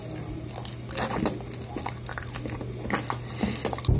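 A person chewing a mouthful of a coffee-soaked seeded bread roll with banana: faint, scattered wet smacks and small clicks of the mouth, with a soft low thump near the end.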